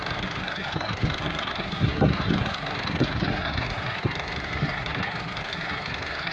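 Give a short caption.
Massey Ferguson 385 tractor's four-cylinder diesel engine running steadily near idle.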